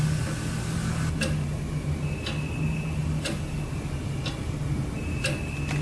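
Clock ticking about once a second, with a faint ring after some of the ticks, over a low steady hum.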